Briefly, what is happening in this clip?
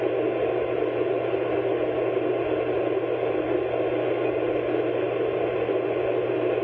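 Steady hiss with a low hum from the background noise of an old recording, unchanging throughout, with no other sound in it.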